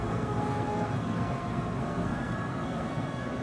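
Steady background hum and hiss with a couple of faint steady tones in it; a man's voice trails off at the very start.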